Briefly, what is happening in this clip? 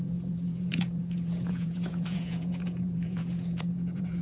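Pens and a paper notebook handled on a desk: a few sharp clicks and taps.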